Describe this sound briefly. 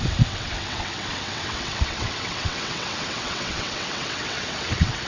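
Steady rush of flowing water.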